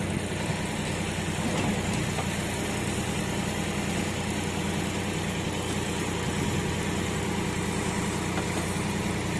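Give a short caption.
John Deere 5310 tractor's three-cylinder diesel engine running steadily while it works a tractor-mounted backhoe digging in sand, with a few sharp knocks.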